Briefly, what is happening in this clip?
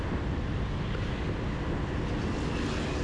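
Steady, loud street traffic noise mixed with wind buffeting the microphone.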